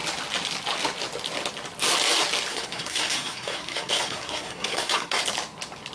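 Crinkling and rustling of plastic cookie packaging among small clicks and taps, with one louder crinkle about two seconds in.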